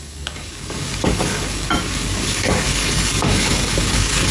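Chopped onion and ginger sizzling in hot cooking oil in a nonstick frying pan, the sizzle building from about a second in as the aromatics are sautéed. A wooden spatula stirring them gives a few sharp taps and scrapes against the pan.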